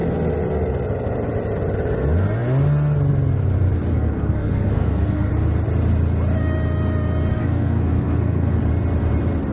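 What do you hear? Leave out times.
Snowmobile engines running under way.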